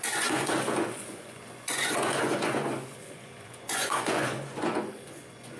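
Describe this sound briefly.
Spatula stirring chunks of potato and brinjal in a pressure cooker.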